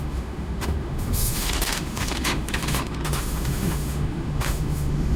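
Paper notebook pages rustling as they are flipped through by hand, in several short bursts over a steady low hum.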